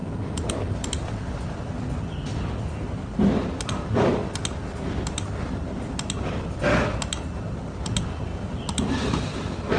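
Computer mouse clicking quietly, about a dozen clicks with some in quick pairs, as the pointer moves through a program's tabs. A few soft swells of noise come between the clicks.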